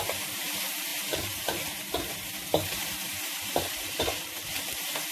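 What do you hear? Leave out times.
Vegetables sizzling as they are stir-fried in a metal wok, with a spatula scraping and clicking against the pan.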